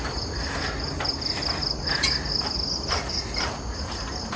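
Steady, high-pitched insect trill from the forest, pulsing rapidly without a break, over a low rumble.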